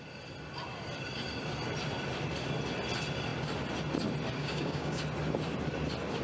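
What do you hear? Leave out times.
Steam locomotive hissing out steam right beside a moving coach, loud and steady.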